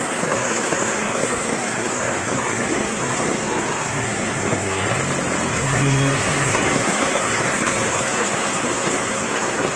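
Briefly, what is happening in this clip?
Heavy rain pouring steadily onto a road and roofs, with runoff streaming and splashing off roof edges.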